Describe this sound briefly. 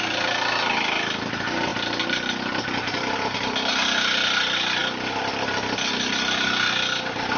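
Pionjär petrol rock drill, a two-stroke breaker, running loud and continuously as its chisel hammers into concrete.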